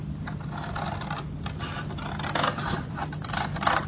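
Scissors snipping through heavy paper card (about 200–220 g) along a curved cutting line: a series of faint, crisp cuts a second or less apart.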